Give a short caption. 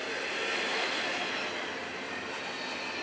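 Double-stack container well cars of a freight train rolling past close by: a steady loud noise of steel wheels on the rails, with a high wheel squeal that swells and fades several times.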